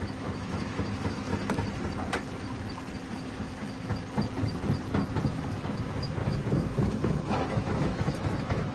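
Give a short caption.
Stone jaw crusher running with a steady mechanical hum, while rock cracks and knocks irregularly between the jaws as it is crushed.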